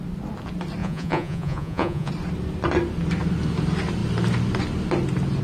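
A spoon stirring thick, nearly finished tomato ketchup in a nonstick pan, with scattered sharp clicks and scrapes of the spoon against the pan. A steady low hum runs underneath.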